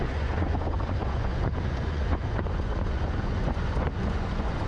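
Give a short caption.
Honda Africa Twin's parallel-twin engine running steadily at an easy pace, mixed with wind rumbling on the microphone.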